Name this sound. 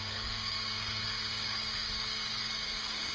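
power drill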